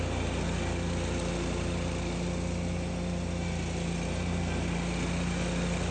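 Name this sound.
lawn mower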